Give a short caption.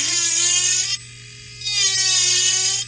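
Micromotor rotary tool running with a steady whine while its bit grinds a lip slot into a carved lure body, in four short cutting passes; the pitch dips slightly as the bit bites.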